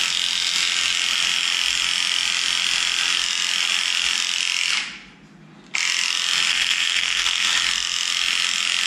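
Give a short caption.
Electric dog grooming clippers running steadily with a high-pitched buzz as they shave through a cocker spaniel's badly matted coat.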